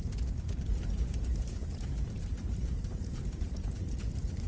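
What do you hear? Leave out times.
Fire burning in a fireplace: a steady low roar with frequent small crackles and pops.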